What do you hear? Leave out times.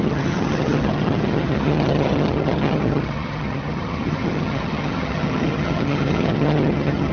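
A long train of passenger coaches passing close by, its wheels rumbling on the rails, with wind buffeting the microphone.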